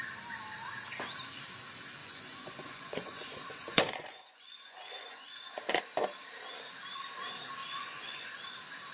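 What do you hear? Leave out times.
Multi-tool pliers' wire cutters snapping through 2.4 mm nails inside a clear plastic box.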